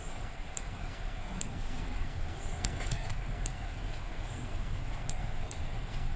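Computer mouse clicks: scattered single clicks about a second apart, with a quick run of three about two and a half seconds in, over a faint low hum.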